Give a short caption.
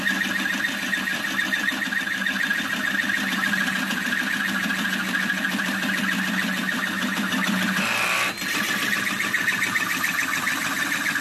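Drill driving a 2-1/8-inch hole saw through steel.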